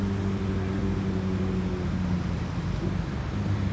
Rijeka Kawasaki Park Pecine Lenac